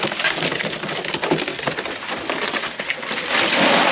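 Metal wheelbarrow loaded with sand and gravel rattling with many small clicks and crunches as it is pushed over rubble, then tipped about three and a half seconds in, the load pouring out in a loud rush of sand and stones.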